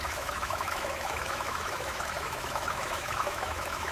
mettmann, neandertal, kleiner düsselzufluss
kleiner lebhafter zufluss der düssel im naturschutzgebiet neandertal, aufnahme morgens im februar 07, direktmicrophonierung, mono erst über dem offenen wasser dann unter kleiner brücke
- soundmap nrw
project: social ambiences/ listen to the people - in & outdoor nearfield recordings